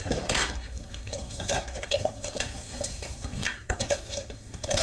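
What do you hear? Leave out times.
Hard plastic model parts handled and fitted together: a grey roller drum going into a yellow plastic compactor frame, giving a string of clicks and light knocks.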